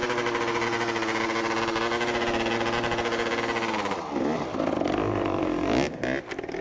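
Dirt bike engine revved up and held at steady high revs for about four seconds, then dropping off and running unevenly with changing revs.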